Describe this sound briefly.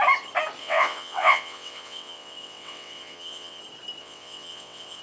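Pack of beagles baying on a rabbit's trail.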